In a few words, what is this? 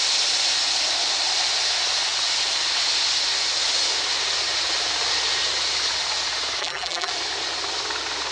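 jet airliner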